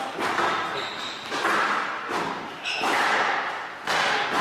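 A squash rally: sharp racket hits and the ball smacking off the walls, about one hit a second, each ringing briefly in the enclosed court, with the odd squeak of court shoes.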